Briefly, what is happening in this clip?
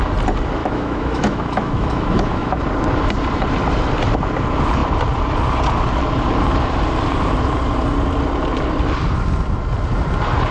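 A motor engine running steadily under wind noise on the microphone, with a constant low rumble, a faint steady hum and a few scattered clicks.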